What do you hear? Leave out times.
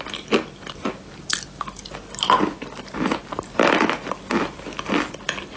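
Close-miked chewing and crunching of Ural clay paste.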